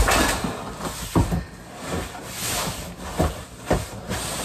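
Rustling and shuffling of items being handled in a large box while unpacking, with a few dull knocks as things are moved or knocked over.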